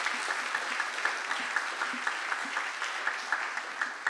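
Audience applauding: many hands clapping steadily, with a few louder single claps standing out.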